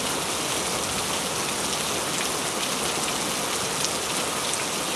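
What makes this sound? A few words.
rain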